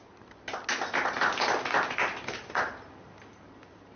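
A small group clapping briefly: a quick patter of hand claps starting about a second in and dying away after about two seconds.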